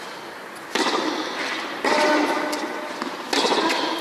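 Tennis ball struck by rackets in a rally: the serve about a second in, the return about two seconds in, and the next stroke near the end, the loudest. Each hit echoes under the metal-roofed court.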